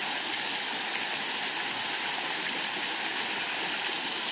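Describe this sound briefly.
A small waterfall in a rocky stream, water rushing steadily over boulders close by.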